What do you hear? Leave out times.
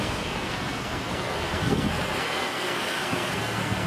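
Jet engines of a Pelita Air Airbus A320 at takeoff thrust during its takeoff roll, heard at a distance as a steady roar with a low hum.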